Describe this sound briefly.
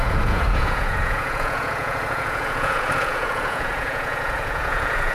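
Yamaha MT-07's 689 cc parallel-twin engine running at low speed as the bike pulls away.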